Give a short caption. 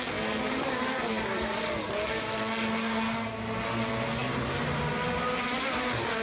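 Rallycross race cars' engines revving hard and changing pitch as they race around the track, several at once.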